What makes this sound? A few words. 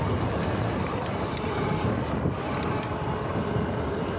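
electric dirt bike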